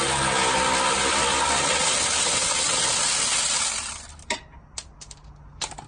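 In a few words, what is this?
power tool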